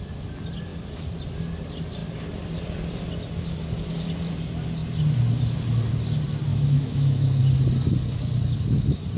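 Small birds chirping over and over in the trees, over a vehicle engine running low in the background that grows louder from about halfway through.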